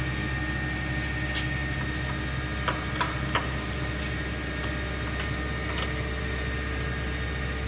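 Monarch 610 Hydro Shift lathe's motor and geared headstock running with a steady hum. A few sharp clicks come about two and a half seconds in and again near the middle as the speed selector dial is turned, after which a new steady tone joins the hum as the spindle shifts to a new speed.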